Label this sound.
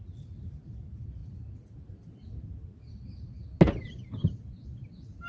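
animal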